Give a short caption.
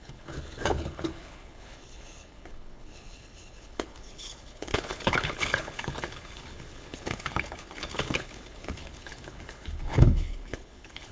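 Reformed gym chalk rounds being crushed and crumbled by hand into powder.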